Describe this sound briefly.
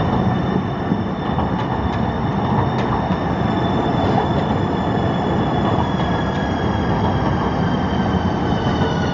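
San Diego Trolley light rail train rolling past close by.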